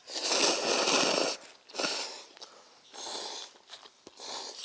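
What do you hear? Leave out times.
People slurping and chewing instant cup ramen noodles.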